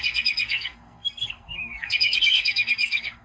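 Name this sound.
robin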